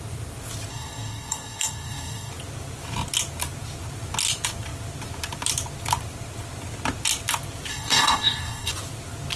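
Handheld double-sided tape runner being drawn across paper in short strokes, with scattered light clicks and brief rasps of paper being handled. A sharper knock comes about eight seconds in.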